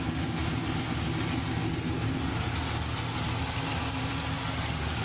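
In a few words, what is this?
car engine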